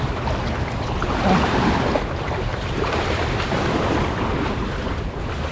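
Wind buffeting the microphone over small sea waves washing in the shallows, a steady rushing noise.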